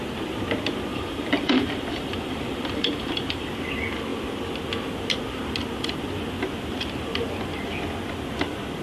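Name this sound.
hand tools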